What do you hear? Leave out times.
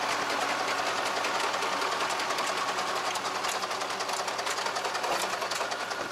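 Yanmar YT333 tractor's diesel engine and a small walk-behind machine's engine running steadily at close range during field work.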